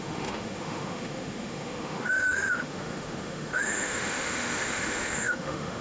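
Air whistling thinly through a Genius-type e-cigarette tank atomizer as it is drawn on: three faint high whistles that bend up at the start and down at the end, the middle one nearly two seconds long.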